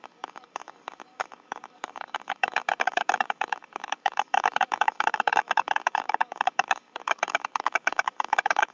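White storks clattering their bills: a rapid, wooden rattle of clicks, faint at first and loud from about two seconds in. It is the greeting display of a pair meeting at the nest.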